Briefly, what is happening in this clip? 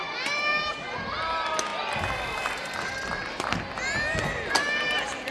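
Many children's voices shouting and cheering at once, overlapping in a gymnasium.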